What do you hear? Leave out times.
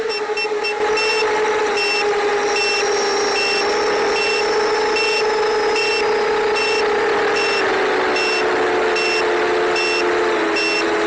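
Motors and propellers of a 7-inch FPV quadcopter (Emax Eco 2807 1300kv brushless motors on 6S) whining steadily, as picked up by the onboard camera.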